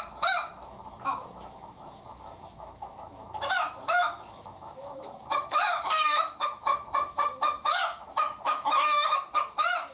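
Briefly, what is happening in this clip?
Domestic hen cackling 'petok-petok': several bouts of rapid repeated clucks.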